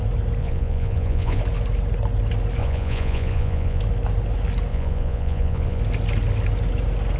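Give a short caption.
Distant ship's machinery running across the river: a steady low rumble with a constant hum above it and a faint, steady high hiss.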